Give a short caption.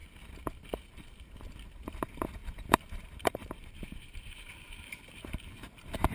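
Mountain bike rolling over a bumpy dirt and grass trail.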